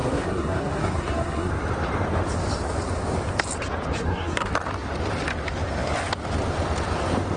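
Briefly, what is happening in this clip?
A heart-monitor beep that holds on as a long, unbroken flatline tone.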